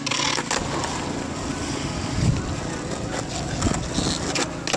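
Skateboard on asphalt: wheels rolling with a rough rumble, and several sharp clacks of the board, one about half a second in and a cluster near the end, the loudest just before it ends.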